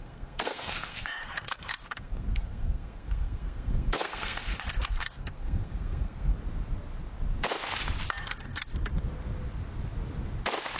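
Scoped bolt-action rifle fired four times, roughly three and a half seconds apart. Each shot is followed by a few short, sharp clicks, over a steady low wind rumble on the microphone.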